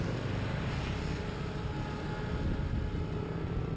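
Steady low engine rumble of motorcycles and street traffic close by, with no sudden events.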